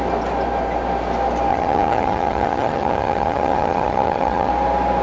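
1943 Willys MB jeep under way on the road, its four-cylinder flathead engine running steadily, with a steady high whine over the driving noise.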